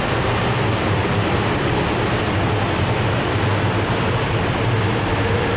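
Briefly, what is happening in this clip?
JR West 500 series Shinkansen train rolling slowly past, a steady rumble with a low hum underneath.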